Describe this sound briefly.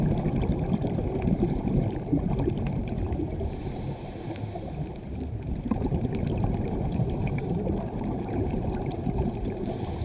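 Scuba diver breathing through a regulator underwater.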